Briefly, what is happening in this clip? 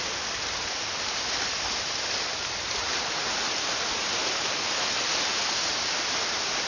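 Sea waves washing steadily against a rocky shore, a continuous hiss of surf.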